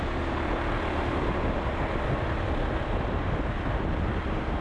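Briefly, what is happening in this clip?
A vehicle's engine running steadily while driving, over a heavy rumble of road and wind noise; its pitch drifts slightly up and down with the speed.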